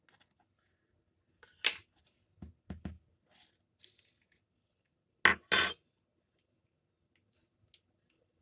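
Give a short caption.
Clinks and knocks of a metal spoon, a plastic lid and an instant noodle cup being handled on a table.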